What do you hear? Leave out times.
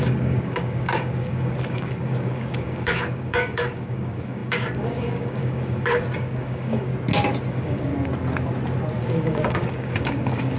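A metal cooking utensil knocking and scraping against a pot while a thick stew of chicken, carrots and potatoes is stirred. The knocks are scattered.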